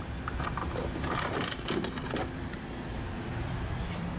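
Knocks and clatter of a ratchet and parts being handled in a car's engine bay during disassembly: a sharp knock at the start and a cluster of clicks and knocks from about one to two and a half seconds in, over a steady low hum.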